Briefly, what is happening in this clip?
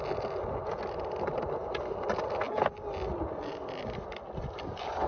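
Skateboard wheels rolling over rough, cracked concrete with a steady grinding rumble, broken by a few sharp clacks of the board popping and landing.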